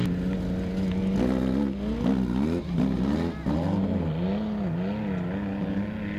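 Off-road race vehicles' engines running at high revs, their pitch swinging up and down repeatedly as the throttle is worked through loose sand.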